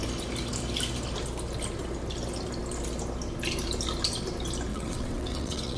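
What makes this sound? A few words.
pouring liquid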